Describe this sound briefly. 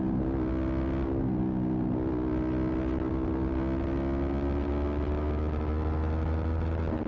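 Yamaha MT-15's single-cylinder engine through an aftermarket Akrapovic exhaust, pulling at a steady cruise with its note slowly rising.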